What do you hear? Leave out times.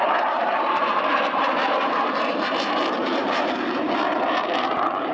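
Twin Klimov RD-33 turbofans of a MiG-29 Fulcrum fighter running in afterburner in flight: a loud, steady jet noise.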